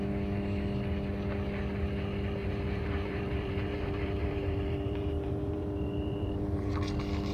Maribor, Slovenia - Free clarinet jamming with cricket and transformer
No processing, just raw sounds from abused clarinet along with a cricket and electric transformer station and some traffic.